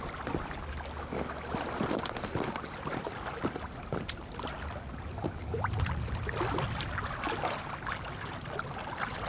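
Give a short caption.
A knife cleaning out a freshly butterflied bass: irregular scraping and small knocks, coming in short runs throughout.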